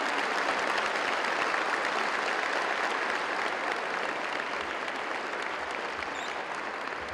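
Audience and players applauding, a steady wash of clapping that eases slightly near the end.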